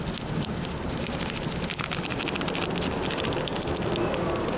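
Crinkling plastic packet of bonito flakes being opened and shaken out over the food: a dense, irregular run of small crackling ticks.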